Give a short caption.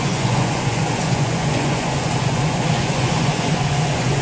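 Automatic syringe assembling and thermoforming blister packing machinery running: a steady mechanical hum with a low drone, and faint ticks of the mechanisms here and there.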